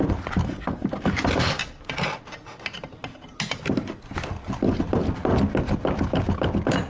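Metal casting mold being handled and opened by a gloved hand: a run of sharp metallic clicks and knocks as the mold blocks are set down, shifted and pulled apart, with a short scraping rush about a second in.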